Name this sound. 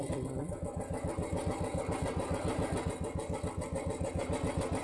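motorcycle engine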